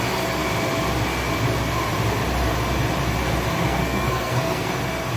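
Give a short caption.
AEG RX9 robot vacuum cleaner running: a steady motor and suction-fan hum with constant whining tones, over a low rumble that swells and eases as the robot drives about and turns.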